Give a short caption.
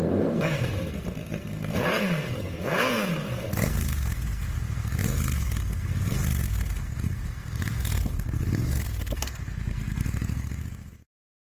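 Motorcycle engines run on a dyno in a string of quick cuts. The first winds down from high revs.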